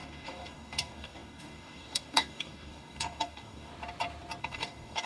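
Bolts clicking and clinking as they are slid by hand back into their holes: light, irregular ticks, with two louder clicks about one and a half seconds in.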